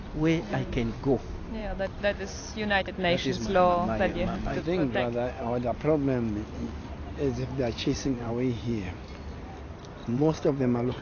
Albert Park, Durban, South Africa - I'm an African....
Delphine continues his story...